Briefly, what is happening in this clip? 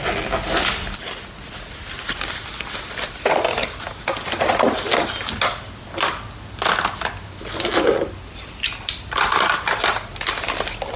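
Fabric makeup bag being handled: irregular rustling of the cloth and lining, with clicks and taps of makeup brushes and cosmetics as they are packed into it and the bag is gathered up.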